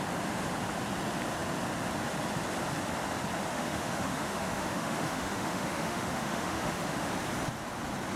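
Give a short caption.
A rocky river's water rushing over small falls and ledges into foamy pools.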